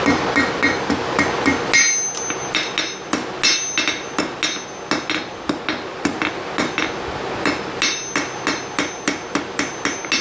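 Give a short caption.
Hand hammer striking a thin red-hot steel rod on a steel anvil.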